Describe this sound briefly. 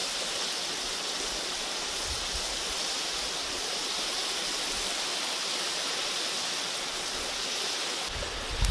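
Catfish stir-fry with lemongrass and chilies sizzling steadily in a wok, an even hiss with no stirring strokes.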